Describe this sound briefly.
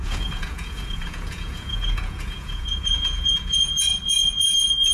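Mountain-bike disc brake squealing.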